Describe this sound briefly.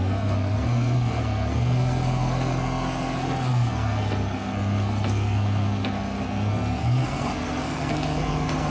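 Mack garbage truck's diesel engine revved up while the McNeilus rear loader's hydraulic packer cycles.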